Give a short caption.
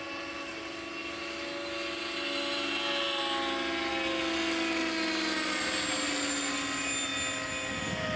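12-cell electric Kasama Srimok 90 RC helicopter in flight: a steady whine from its rotor and drive train.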